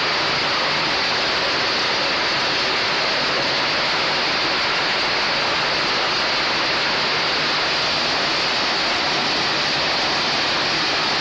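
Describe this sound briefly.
PET bottle label remover machine running with plastic bottles churning inside it: a loud, steady rushing noise that holds level throughout.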